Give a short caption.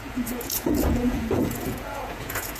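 0.20 g plastic airsoft BBs clicking and rattling as they are pushed from a BB speed loader into a hi-capa pistol magazine: a run of irregular small clicks.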